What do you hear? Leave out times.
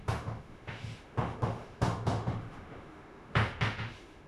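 Chalk writing on a blackboard.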